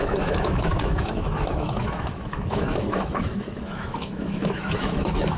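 Mountain bike clattering along a rough dirt singletrack: many irregular rattles and knocks from the chain and frame over bumps, with tyres crunching over dry leaves and grass, over a steady low rumble.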